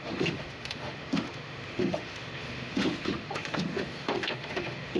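Irregular short knocks and slaps in and around a small aluminum fishing boat on choppy water, with a steady low hum underneath.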